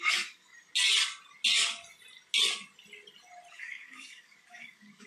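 Metal spatula scraping and tossing fried tofu cubes in an aluminium wok: four short, loud scrapes in the first three seconds, then quieter stirring.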